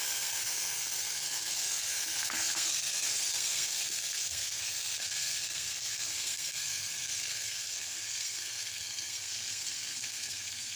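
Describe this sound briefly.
Sliced onion and chillies sizzling steadily in hot oil in a wok.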